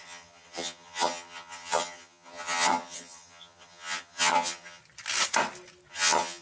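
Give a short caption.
Cleaver slicing napa cabbage on a chopping board.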